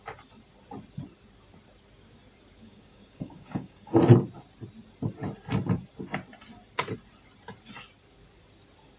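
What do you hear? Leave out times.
Scattered knocks, taps and scuffles of cats playing on a concrete floor.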